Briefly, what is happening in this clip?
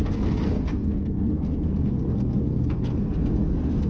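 Rally car engine running hard at full load, heard inside the stripped cabin, its note rising and falling, with many sharp cracks and rattles of gravel striking the underbody.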